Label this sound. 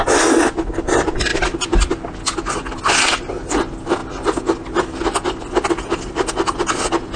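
eating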